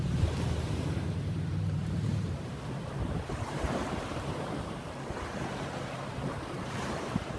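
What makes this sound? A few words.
lake waves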